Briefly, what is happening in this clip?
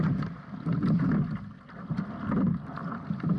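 Double sculling boat under way at a steady rowing rate.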